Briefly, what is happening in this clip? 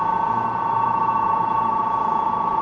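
Steady electrical whine in two close tones from the electric trains standing at the platform, running on without change.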